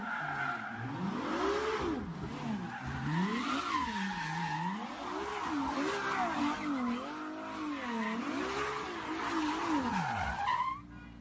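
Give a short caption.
Ferrari LaFerrari's V12 engine revved up and down over and over during a burnout.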